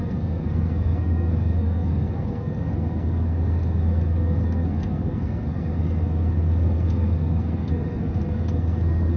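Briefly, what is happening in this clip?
Cabin noise of an Airbus A321 in flight: a steady roar of airflow and its IAE V2500 engines.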